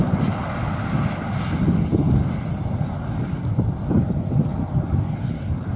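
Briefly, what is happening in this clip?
Yenisei 1200-1 combine harvester running while harvesting, its diesel engine and threshing machinery making a continuous droning mechanical noise.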